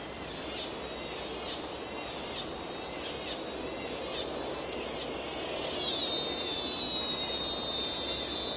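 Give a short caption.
Insects calling in woodland.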